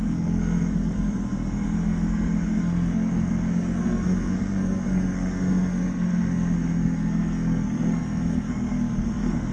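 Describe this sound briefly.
Can-Am Commander 800 side-by-side's V-twin engine running at a steady cruise, heard from inside the open cab, a constant drone with little change in pitch.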